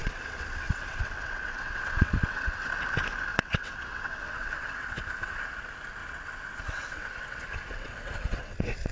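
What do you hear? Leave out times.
Skateboard wheels rolling over pavement, a steady rumble broken by irregular sharp clacks as they cross cracks and seams.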